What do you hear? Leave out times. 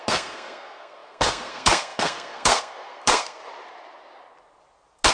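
Glock pistol firing 9mm rounds in three quick strings of about five or six shots each, every shot echoing away after it.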